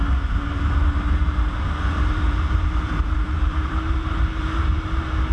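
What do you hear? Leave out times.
Inline-four sport bike engine at a steady freeway cruise, buried in heavy wind noise on the camera microphone.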